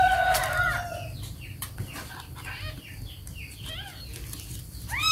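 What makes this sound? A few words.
rooster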